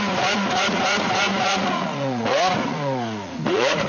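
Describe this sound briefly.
Lamborghini Aventador's V12 on its stock exhaust revved in a run of quick throttle blips, the pitch sweeping up and down.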